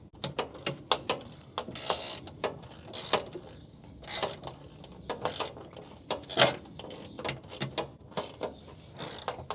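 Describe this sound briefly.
Hand ratchet wrench clicking in quick runs of strokes, turning the bolts of a side access panel.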